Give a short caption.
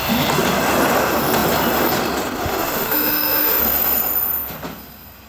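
JR Shikoku 1000 series diesel railcar passing close by, its wheels rumbling over the track and growing louder as it nears.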